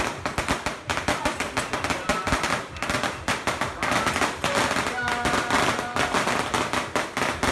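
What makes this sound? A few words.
firecrackers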